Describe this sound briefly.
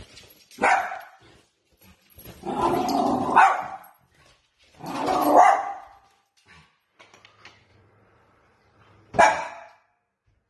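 Small terrier barking at a dust mop pushed along a wooden floor: single barks and short runs of barks with pauses between.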